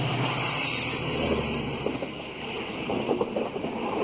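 A WDP4D diesel locomotive with a 16-cylinder two-stroke EMD engine passes close alongside; its engine drone fades within the first second or two. It gives way to rushing wind and the quickening clatter of the passing coaches' wheels over the rail joints. The sound is heard from the window of a moving train.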